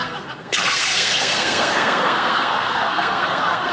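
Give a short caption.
Studio audience laughing: the laughter builds up from soft chuckles.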